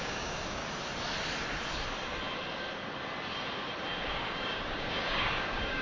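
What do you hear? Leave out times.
Jet airliner engines at takeoff power as a China Eastern Airbus narrowbody accelerates along the runway.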